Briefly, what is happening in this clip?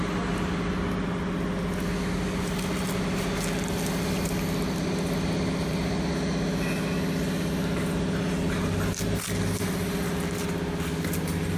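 Kubota Midy TMA21 mini tiller's 2.2 hp single-cylinder engine running steadily without load, its tines clear of the ground.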